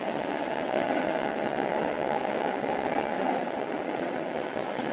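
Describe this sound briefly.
Freight train of car-carrier wagons rolling past, its wheels clattering over the rail joints in repeated runs of rhythmic clicks over a steady rumble.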